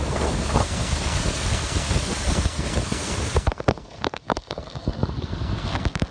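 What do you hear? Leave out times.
Flood water rushing and spraying off a vehicle's wheels as it drives through a deeply flooded street, a dense steady hiss.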